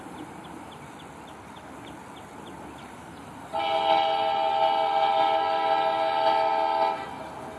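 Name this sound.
train horn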